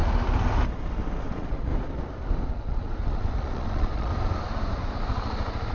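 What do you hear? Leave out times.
KTM 390 Adventure's single-cylinder engine running on the move.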